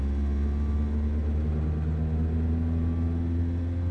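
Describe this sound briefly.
Car engine heard from inside the cabin, its note climbing slowly and steadily as the car accelerates.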